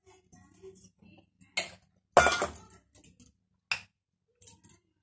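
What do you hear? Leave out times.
Stainless steel kitchenware clinking and knocking: a steel plate and a steel mixer-grinder jar are handled as chopped ginger is tipped into the jar. Several sharp, irregularly spaced clinks.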